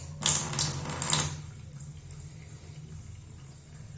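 Tap water running into a ceramic washbasin, just switched over from cold to hot: loud for about the first second and a half, then settling to a thin, quieter steady stream.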